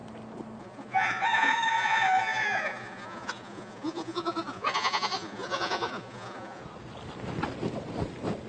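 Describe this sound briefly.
Farmyard poultry calling.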